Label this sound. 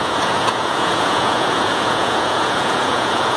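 spoon and pan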